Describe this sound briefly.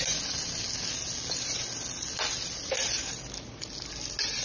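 Metal spoon stirring egg and potato curry in a stainless steel pan, clinking sharply against the pan at irregular intervals over a faint sizzle of the simmering gravy.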